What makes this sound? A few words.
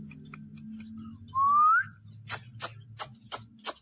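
parakeet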